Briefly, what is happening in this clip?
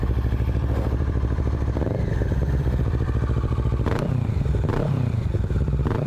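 Kawasaki Ninja motorcycle engine idling while it warms up after a cold start.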